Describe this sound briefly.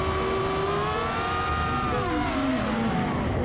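FPV quadcopter motors (Diatone Roma L5) whining in a high, many-toned drone at steady throttle.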